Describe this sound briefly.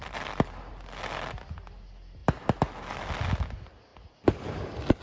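Fireworks going off.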